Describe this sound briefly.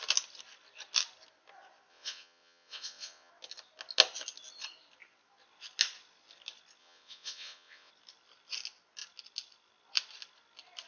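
Fingers handling cables and small parts inside an opened laptop: irregular small clicks, taps and plastic handling noises, a few of them sharper and louder.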